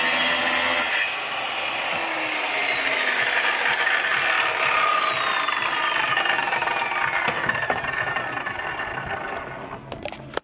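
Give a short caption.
Workzone plunge-cut track saw running along its guide rail, cutting through plywood at full depth, with a motor whine over the cutting noise.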